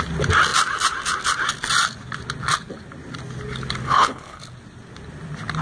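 Hand-crank dynamo emergency flashlight being wound: its plastic gears ratchet in a quick run of clicks for about a second and a half, followed by two single sharp clicks.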